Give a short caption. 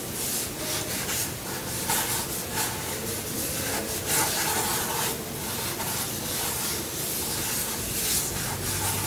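Sticks of chalk scraping over rough paving slabs in many irregular strokes as pictures are drawn on the ground.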